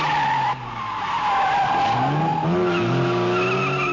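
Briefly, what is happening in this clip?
Two cars racing hard, engines revving up and falling back again and again, with repeated tyre squeal as they skid through the corners.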